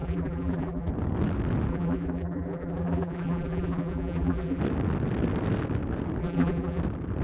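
Steady low wind rumble buffeting the microphone of a moving motorcycle's helmet camera, mixed with the motorcycle running along a narrow lane.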